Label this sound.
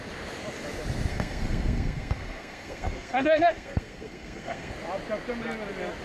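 wind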